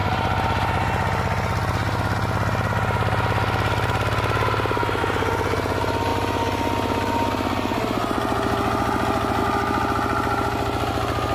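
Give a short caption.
Single-cylinder diesel engine of a Kubota two-wheel walking tractor running steadily under load as it drags a spring-tine levelling harrow through dry soil.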